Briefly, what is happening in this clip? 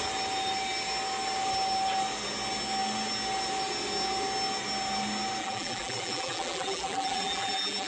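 Stick vacuum running steadily while being pushed over carpet: a steady motor whine over a rushing airflow noise.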